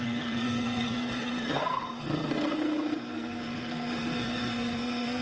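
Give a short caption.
Drill press running at a slowed belt speed, its hole saw cutting smoothly through a brass plate with a steady motor hum and the grind of the teeth in the metal.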